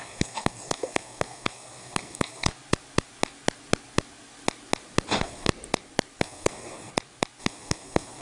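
Cubase 9.5 software metronome playing a custom ten-click-per-measure pattern: sharp clicks about four a second, some accented, with one click switched off in each measure so a short gap recurs about every two and a half seconds. It sounds a little strange, an uneven grouping rather than a plain steady beat.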